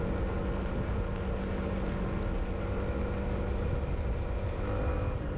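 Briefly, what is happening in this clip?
Yamaha MT15 motorcycle's single-cylinder engine running steadily under way.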